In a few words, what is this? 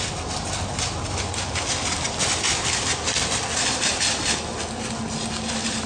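leaves rustling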